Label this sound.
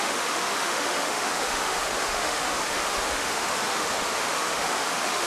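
stream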